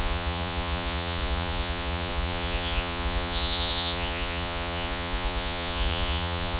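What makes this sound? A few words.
birds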